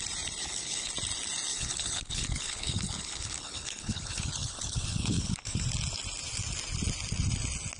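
Arctic char fillets sizzling in a frying pan over a campfire, a steady hiss broken by a few sharp pops. Low gusts of wind rumble on the microphone every second or two.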